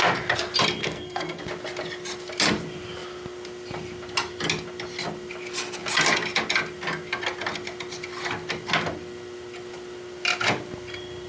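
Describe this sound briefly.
Hands pushing a Pentium III Slot 1 processor cartridge into its motherboard slot inside a PC case: irregular plastic clicks, knocks and scrapes, some in quick clusters, over a steady low hum.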